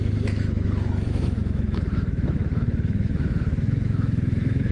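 Motorcycle engine running steadily with a fast, even pulsing rumble.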